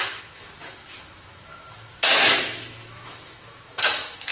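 Rossi Dione break-barrel air rifle being shot and reloaded. The barrel snaps shut at the start, the rifle fires once about two seconds in (the loudest sound), and near the end two clicks come as the barrel is broken open again to cock it.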